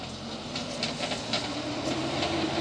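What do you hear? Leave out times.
Backhoe loader's diesel engine working under load as the front bucket pushes soil along a dirt road.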